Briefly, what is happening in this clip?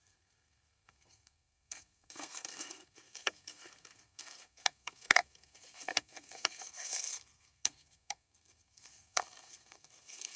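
A small rodent scrabbling and rustling through dry leaves and debris among stones.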